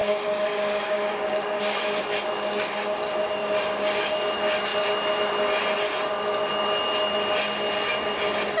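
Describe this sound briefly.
Ludmilla-type diesel locomotive (BDZ class 07, V16 diesel) pulling a freight train past, its engine running with a steady drone.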